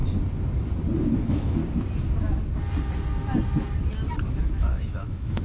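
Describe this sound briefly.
Passenger train running, a steady low rumble inside the carriage, with other passengers' voices heard faintly.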